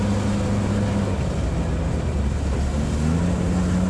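Sherp amphibious vehicle's diesel engine running steadily, heard from inside the cabin; its note drops lower about one and a half seconds in, then rises again about three seconds in as the revs come back up.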